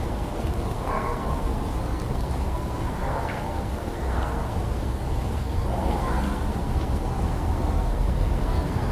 ул. Трудовая, дом, г, Костянтинівка, Донецька область, Украина - Пение синиц во время снега
Синицы, шелест крыльев голубей и порывы ветра. Звуки людей, машин и шагов по снегу